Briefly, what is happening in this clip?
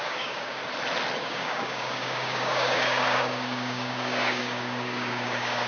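Boeing 787 Dreamliner jet airliner taxiing, its engines at low taxi power giving a steady rushing hiss that swells and fades.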